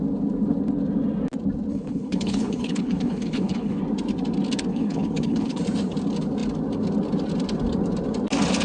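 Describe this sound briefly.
Inside a car in the rain.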